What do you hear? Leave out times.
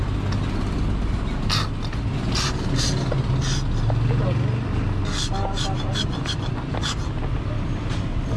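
Hand work on a scooter's rear shock mount.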